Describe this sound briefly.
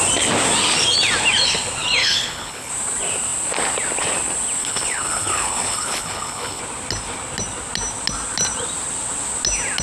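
Tent fabric rustling and crinkling as a tent is unfolded and pitched.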